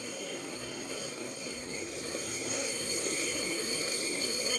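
Haas TM-3 CNC mill spindle running at about 3000 rpm, a steady whine of several tones. Near the end the tone shifts suddenly upward as the spindle is sped up towards 3500 rpm.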